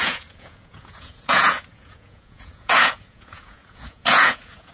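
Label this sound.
shovel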